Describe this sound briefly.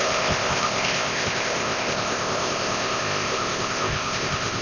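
1957 Chevrolet Bel Air's 283 V8 idling steadily, heard close under the open hood, with a thin whine over the engine note that creeps slightly up in pitch.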